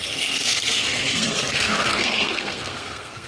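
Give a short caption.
Battery-powered Plarail toy shinkansen running past on plastic track.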